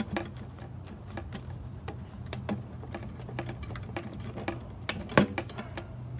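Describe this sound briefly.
Scattered, irregular clicks and knocks of the Geonics EM-31 MK2's transmitter tube being handled, fitted into its connector and clamped in place.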